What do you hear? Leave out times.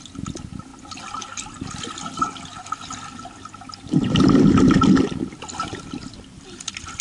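Water heard by an underwater microphone in a swimming pool.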